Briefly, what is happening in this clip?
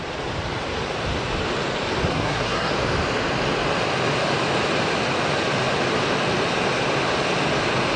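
Shallow rocky creek running over stones.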